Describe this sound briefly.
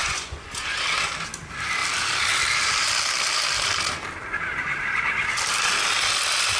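Battery-powered 1:43-scale four-wheel-drive RC short-course truck's small electric motor and gears whirring and rattling in short runs as it is driven, with brief pauses between them.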